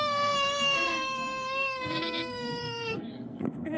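A young child's single long, high-pitched wail, held for about three seconds and sinking slowly in pitch before it cuts off sharply, followed by a couple of short knocks.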